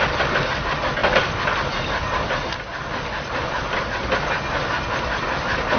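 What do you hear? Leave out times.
Steam road roller driving slowly, its engine chuffing and hissing steam in a steady run of beats, with more steam engines following close behind.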